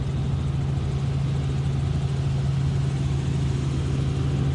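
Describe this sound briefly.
Robinson R44 Raven II helicopter in cruise, heard from inside the cabin: the steady drone of its Lycoming IO-540 six-cylinder engine and rotors, with a strong, unchanging low hum.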